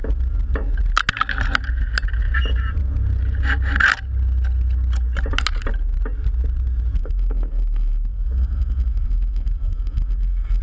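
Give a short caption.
Jeep crawling over a rocky dirt trail, heard through a camera mounted on the vehicle: a steady low engine and drivetrain rumble with body and chassis vibration.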